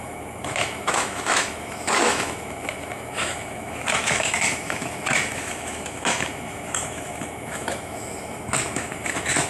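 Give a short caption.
Paperboard box and plastic packaging being handled by hand: irregular light taps, clicks and small crinkles, some in quick clusters.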